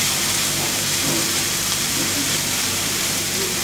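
Diced vegetables (onion, bell peppers, boiled corn, carrots and beans) sizzling steadily in butter in a frying pan, stirred with a silicone spatula.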